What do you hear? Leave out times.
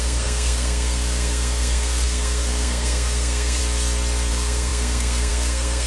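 Steady electrical mains hum with a stack of buzzy overtones and a faint hiss, unchanging throughout.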